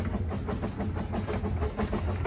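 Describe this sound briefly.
Quarry Hunslet narrow-gauge steam locomotive with escaping steam hissing loudly.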